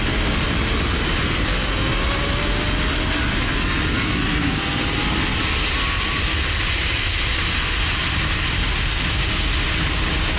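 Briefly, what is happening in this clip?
Wind roaring over a shoulder-mounted camera at track speed on a 2017 Honda Fireblade SP, with the bike's inline-four engine faintly heard underneath.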